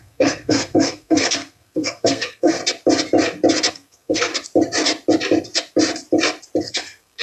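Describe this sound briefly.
Felt-tip marker scratching across paper as numbers and symbols are written, in quick, irregular strokes with short pauses between them. The strokes are faint.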